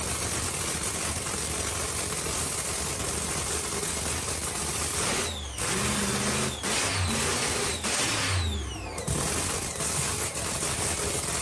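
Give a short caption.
Supercharged V8 drag-racing engine of a Pro275 Camaro running loud and steady with a busy, rattling idle.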